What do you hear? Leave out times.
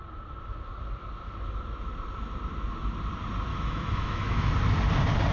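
Long container freight train passing on an electrified main line.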